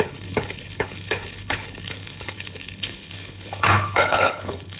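Rice frying in oil in a wok, sizzling under a silicone spatula that scrapes and taps the pan two or three times a second as the rice is stirred in with fried anchovies. About three and a half seconds in, a louder, busier run of scraping.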